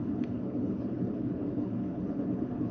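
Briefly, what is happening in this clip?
A steady low rushing roar of running blacksmith-shop equipment, with a handful of sharp, light metal clinks scattered through it.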